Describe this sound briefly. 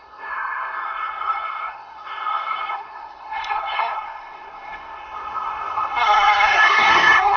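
Train 18 (Vande Bharat Express) trainset sounding its chord horn in a string of blasts as it approaches at speed: a long blast, two short ones.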